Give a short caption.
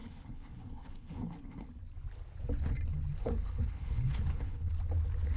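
Wind rumbling over the microphone and water splashing and slapping against the hull of a small sailing dinghy under way, with scattered sharp splashes.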